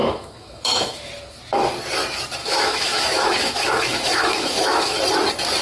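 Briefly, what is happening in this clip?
A few sharp knocks against an aluminium pot.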